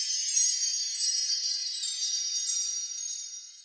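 High, tinkling chimes ringing in a shimmering cascade, with fresh strikes here and there, slowly fading and dying away near the end.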